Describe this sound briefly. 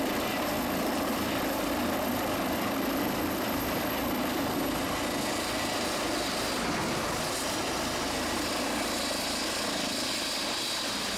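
Airbus EC135P-2 twin-turbine helicopter running on the ground just after touchdown, main rotor turning and turbines whining.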